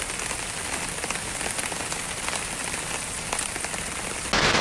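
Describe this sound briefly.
Rain falling steadily, with individual drops ticking through a soft hiss.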